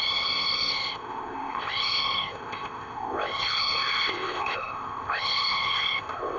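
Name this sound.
kitten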